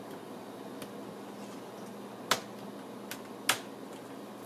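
Plastic snap clips of an Acer Aspire E1's screen bezel clicking loose as the bezel is pried off the back cover. There are two sharp clicks about a second apart past the middle, with a few fainter ones around them.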